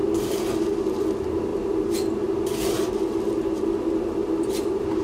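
Dry rolled oats rustling as a wooden spoon scoops them from a plastic tub and tips them into a ceramic bowl, a few brief scoops, over a steady low hum.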